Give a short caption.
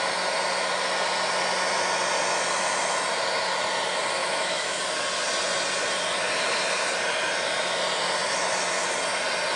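A few knocks.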